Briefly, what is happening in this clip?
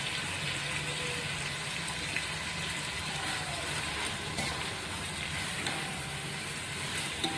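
Chopped onion, tomato and curry leaves frying in hot oil in a metal pot over a high gas flame, a steady sizzle.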